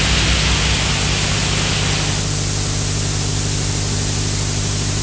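Steady hiss with a low, even hum underneath, the background noise of an old analogue video recording with no one speaking; the hiss drops a little about two seconds in.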